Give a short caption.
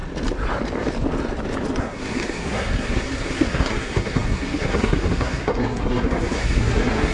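Mountain bike descending a rough trail at speed: a steady, loud clatter of chain, frame and tyres over rocks and roots.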